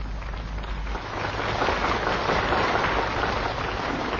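A crowd applauding, an even patter of clapping that swells a little about a second in.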